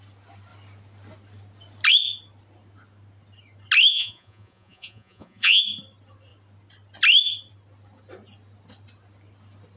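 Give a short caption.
Budgerigar contact calls.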